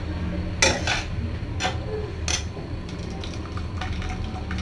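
A metal utensil knocking and clinking a few times against a steel pot while boiled spinach leaves are moved into cold water, over a low steady hum.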